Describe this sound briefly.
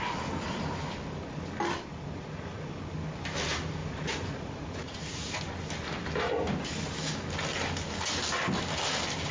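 Thin clear plastic sheets being handled and flexed on a workbench, giving a series of sharp clicks and crackles.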